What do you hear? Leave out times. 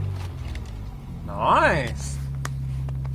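Chrysler 300M's 3.5-litre V6 idling steadily at about 1000 rpm, just after a cold start following a long time unused.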